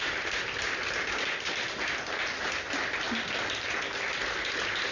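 A large audience applauding steadily, many hands clapping together.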